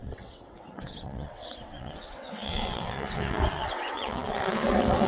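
A small bird chirping over and over, about three short chirps a second, through the first half. A rushing noise grows louder in the second half.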